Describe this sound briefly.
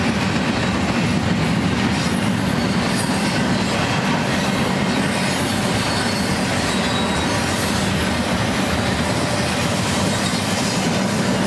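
Double-stack intermodal freight train's well cars rolling past: a steady rumble and clatter of steel wheels on rail, with a faint high wheel squeal now and then.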